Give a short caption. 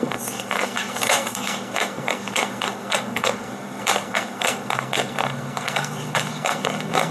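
Plastic 3x3 Rubik's Cube being turned by hand as it is solved: a quick, irregular run of sharp clicks and clacks as the layers snap round, often in fast flurries.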